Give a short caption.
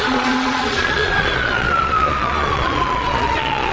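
Fire truck siren passing.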